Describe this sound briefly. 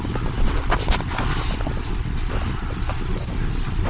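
A greyhound playing with a stuffed toy on carpet: scattered light knocks, scuffles and footfalls from its paws and the toy.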